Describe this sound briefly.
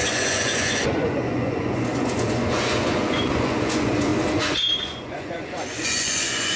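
Three-roll plate bending machine rolling a heavy steel plate (about 10 mm thick), with a continuous mechanical rumble and grind of the rollers and drive.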